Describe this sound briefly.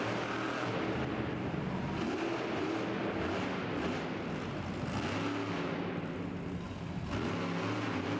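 Monster truck engine revving hard and running loud, its pitch rising and falling as the truck drives.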